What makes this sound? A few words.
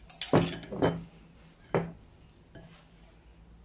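knife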